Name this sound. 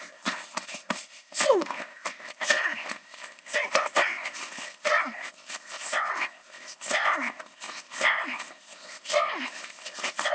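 punches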